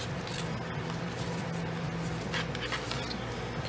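Card stock rustling and crackling in short bursts as the glued paper rings of an accordion card are handled and pulled open, over a steady low hum.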